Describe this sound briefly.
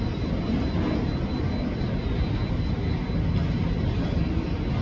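Muffled rumble of a taxiing jet airliner, a Boeing 737, heard through terminal glass.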